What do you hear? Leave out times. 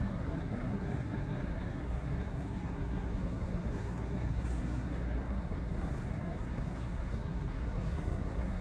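Heavy truck engine idling, a steady low rumble.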